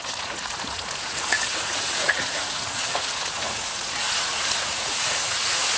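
Sliced onions and ground spice pastes sizzling in hot mustard oil in an aluminium kadai while a spatula stirs them. The sizzle grows louder about a second in.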